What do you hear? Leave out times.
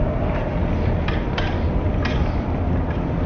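Outdoor ambience: a steady low background rumble with faint, indistinct voices and light scattered ticks.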